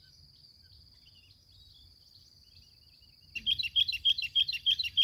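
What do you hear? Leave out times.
Sooty-headed bulbul (kutilang) calling.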